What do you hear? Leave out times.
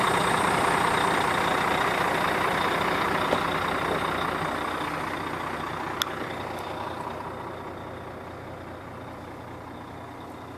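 Volvo FM12 truck's 12-litre straight-six diesel running steadily at idle.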